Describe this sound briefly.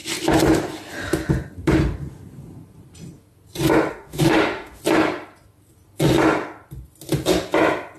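Onion being cut with a large kitchen knife on a wooden cutting board.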